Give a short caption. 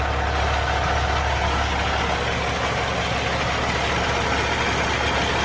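Peterbilt 579's diesel engine idling steadily on its first run after an oil change, building oil pressure through the fresh oil and new oil filter.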